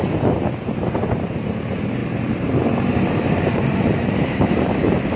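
Steady engine and road noise from riding an automatic motor scooter through traffic, with wind on the microphone.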